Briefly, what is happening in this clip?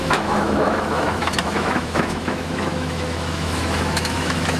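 Heavy earthmoving machinery running steadily with a low diesel drone and a faint steady whine, with scattered knocks and clatter of stone.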